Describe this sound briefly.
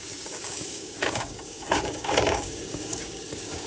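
Food cooking over heat, likely the milkweed shoots being made: a steady hiss of cooking.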